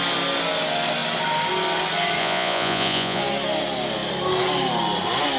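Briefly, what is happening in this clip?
Stihl chainsaw cutting western red cedar. The engine pitch dips under load and recovers again and again as the chain bites into the wood and pulls out.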